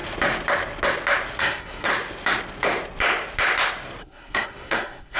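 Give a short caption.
A farrier's hammer striking nails into a horseshoe on a horse's hoof.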